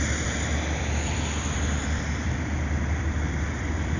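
Steady low rumble and hiss of distant road traffic, with wind buffeting the microphone.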